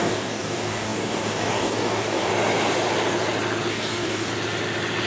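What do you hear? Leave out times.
Class 661 diesel-electric locomotive (an EMD G16 with a 16-cylinder two-stroke engine) pulling a passenger train away from the station, its engine note building as it comes closer and passes.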